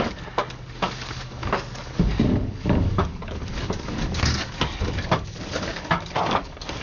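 Junk being shifted around in a dumpster by hand: irregular knocks, clunks and scrapes, with a heavier rumbling shove about two seconds in.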